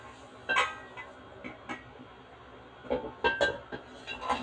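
Metal wok clanking on a gas stove's grate and being worked with a spatula: a series of sharp, irregular metallic knocks and clinks with a short ring after each.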